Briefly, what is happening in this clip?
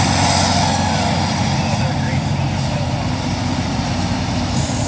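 Caterpillar 568 tracked log loader running steadily as it works its boom and grapple.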